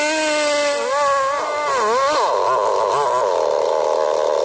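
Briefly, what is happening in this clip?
Gasoline chainsaw running at high revs while cutting through a thick tree trunk, its engine pitch dipping and rising over and over as the chain loads and frees in the wood.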